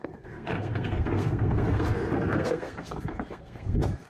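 Wind buffeting the microphone in a steady low rumble, ending in a single thump near the end.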